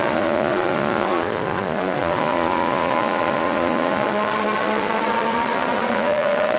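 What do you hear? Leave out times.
A Matra V12 Formula One engine heard onboard at racing speed, its high, multi-toned note climbing slowly as the car pulls, with several sudden drops in pitch at gear changes or lifts, over steady wind and road noise.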